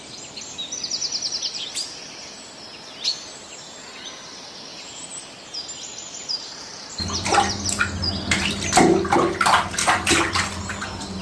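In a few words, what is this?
bird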